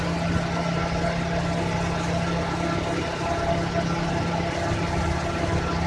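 Steady low hum, even and unchanging, like a motor or fan running in the room.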